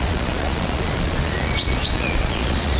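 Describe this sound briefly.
A small bird chirping in the background.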